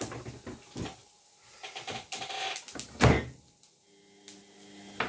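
Kitchen handling noises: a few scattered clicks and knocks, with one louder thump about three seconds in.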